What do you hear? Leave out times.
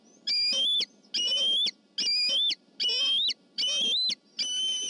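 Bald eagle calling.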